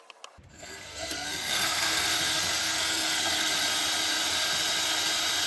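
Ryobi cordless drill driving a 12-inch long drill bit down through stacked wooden boards. It starts about half a second in, comes up to a steady full-speed run and dips briefly just before the end.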